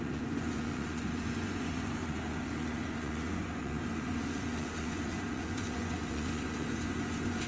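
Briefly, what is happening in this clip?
ODB LCT650 leaf vacuum running steadily at working speed, its engine and fan droning as raked dry leaves are sucked up the intake hose, with scattered crackles.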